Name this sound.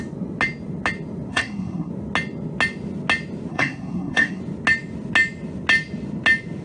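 hammer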